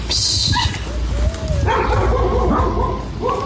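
Dog whining softly in short, wavering notes from about two seconds in, with a brief hiss-like rustle near the start.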